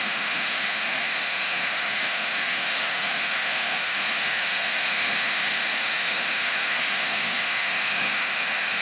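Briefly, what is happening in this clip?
LNER A4 Pacific steam locomotive Bittern moving off slowly, steam hissing steadily from its open cylinder drain cocks. The hiss grows a little louder as the engine draws nearer.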